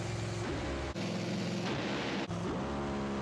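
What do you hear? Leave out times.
A series of short, hard-cut clips of a supercharged drag racing engine running and revving, its pitch sweeping up and down several times.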